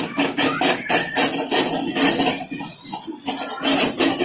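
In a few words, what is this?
spoon and bowl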